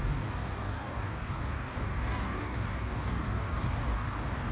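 Steady running noise of a heavy-duty stand-on electric pallet truck driving and turning across concrete, an even hiss over a low rumble.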